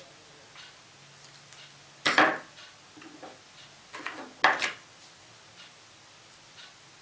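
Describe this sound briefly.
Small paper pieces and craft tools handled on a cutting mat: light clicks and taps.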